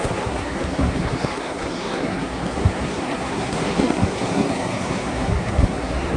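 Small waves washing and lapping over rocks along a rocky seashore, with wind gusting on the microphone in low thumps.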